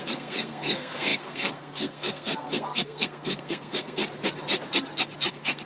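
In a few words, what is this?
fish scaler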